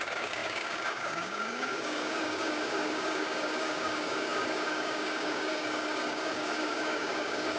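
High-powered countertop blender crushing ice with coconut milk and protein powder into a thick shake. The motor's pitch rises over the first two seconds as the speed dial is turned up, then holds steady.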